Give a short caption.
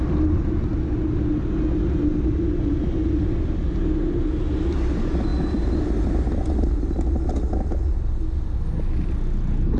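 Sport motorcycle riding at a steady speed, its engine a steady low drone with no clear revving.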